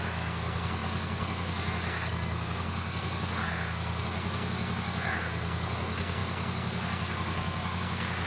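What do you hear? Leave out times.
A few clicks of the ignition key.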